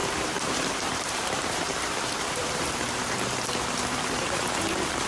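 Heavy rain falling steadily: a dense hiss with scattered sharp ticks of drops striking close by.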